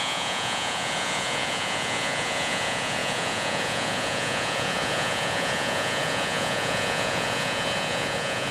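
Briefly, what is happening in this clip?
Jet airliner engines running.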